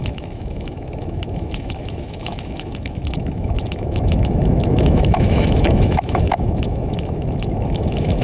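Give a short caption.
Mountain bike ridden along a dirt forest trail: a steady rumble of tyres and wind with irregular clicks and rattles from the bike over the rough ground.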